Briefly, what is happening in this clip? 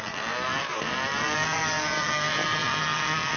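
Large two-stroke Stihl 070 chainsaw running hard.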